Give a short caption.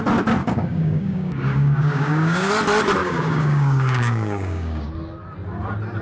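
A car engine revving hard with tires squealing as the car spins on pavement.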